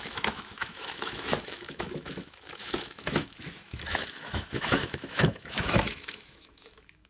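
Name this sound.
plastic packaging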